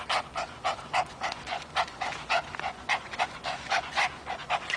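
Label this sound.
dog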